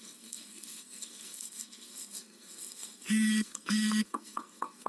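Toy barber clipper buzzing in two short bursts of about half a second each, followed by a quick run of about six light plastic clicks.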